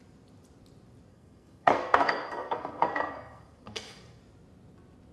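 Kitchen utensils and glassware clattering on a countertop: a sudden burst of clinks and knocks about one and a half seconds in, ringing briefly as it dies away, then one more knock a couple of seconds later.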